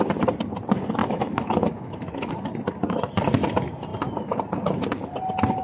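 Aerial fireworks display: a dense, rapid barrage of shell bursts and crackling, several bangs a second with no pause.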